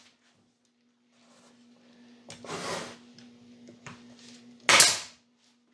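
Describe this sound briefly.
Wooden knocks and clatter of pine beehive-box boards being handled, shifted and set down on a workbench.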